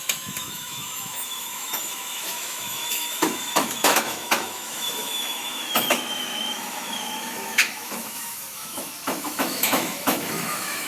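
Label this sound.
metal knocks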